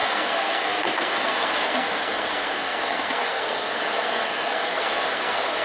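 Steady wash of noise from loaded cargo trucks climbing the road at a distance, with two sharp clicks close together about a second in.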